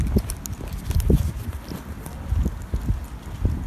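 Footsteps of a person walking on paving stones, heard as a steady series of dull low thumps at walking pace, with a few faint clicks.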